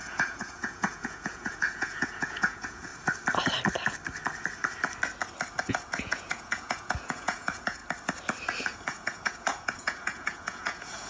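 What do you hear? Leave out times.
Close-miked ASMR trigger sounds.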